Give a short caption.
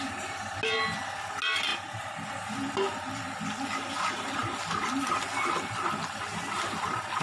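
Metal spoon stirring thick, wet spinach paste in a pressure-cooker pot, mixing in flour.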